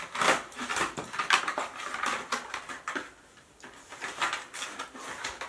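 Hands opening a small cardboard product box and handling its packaging: irregular rustling, crinkling and light tapping of card and plastic.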